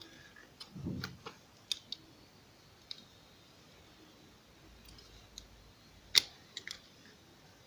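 Needle-nose pliers clicking against the metal contacts and plastic housing of a refrigerator compressor start relay while its thermal disc is pried out: a few faint scattered clicks, with a small knock just after half a second in and the sharpest click about six seconds in.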